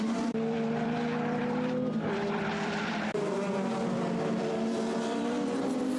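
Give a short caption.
Touring car race engines at full racing speed, their pitch climbing through the gears and dropping under braking as the cars pass. The sound changes abruptly several times from one shot to the next.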